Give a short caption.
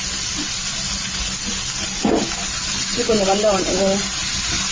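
Sliced onions and green chillies frying in oil in a kadai, a steady sizzle, being sautéed to soften, with a wooden spatula stirring them.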